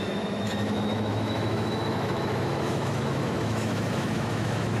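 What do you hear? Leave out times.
Long freight train passing close by.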